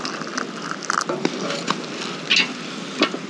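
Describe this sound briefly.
Water pouring from a metal kettle into a ceramic teapot, its tone rising steadily as the pot fills.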